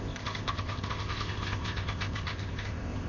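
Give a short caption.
JCB Pothole Pro's diesel engine running steadily.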